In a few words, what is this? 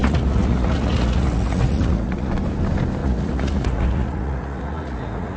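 car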